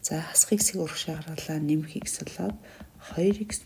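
Speech: a person's voice talking in short phrases with brief pauses.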